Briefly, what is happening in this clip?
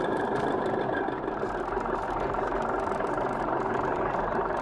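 DCC sound decoder in an SM32-scale model internal-combustion locomotive playing an engine running sound through its onboard speaker, steady throughout.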